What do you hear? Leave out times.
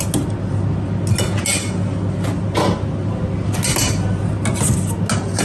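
Metal serving utensils clinking and tapping against a ceramic plate: sharp clinks in small irregular clusters.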